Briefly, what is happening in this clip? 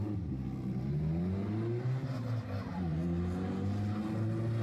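Engines of drift cars revving up and down over and over as they slide through wet corners.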